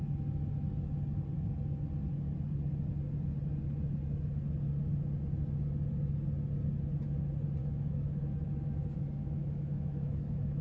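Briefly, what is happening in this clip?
Steady cabin noise inside a Boeing 777-300ER climbing out after takeoff: its two GE90-115B turbofans at climb power and the rush of air past the fuselage, a loud even drone with a strong low hum.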